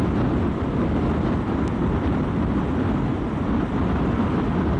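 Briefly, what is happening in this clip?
Steady road and traffic rumble from a car driving through city streets.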